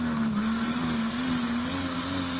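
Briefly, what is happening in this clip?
Pro Stock diesel pulling truck's engine at full throttle under load while pulling the sled: a loud, high, steady note that wavers in pitch at times.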